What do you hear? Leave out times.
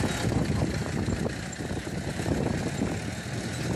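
Cow-drawn wooden plough's metal share scraping and crunching through dry, clumpy soil, with the cows' hooves and footsteps on the clods; an irregular, continuous crackle.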